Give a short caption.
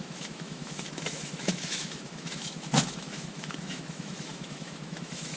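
Steady rain on a tent.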